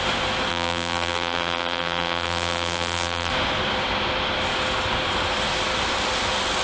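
Fume extractor fan running steadily: an even rush of air with a constant hum, drawing off the smoke from the soldering flux.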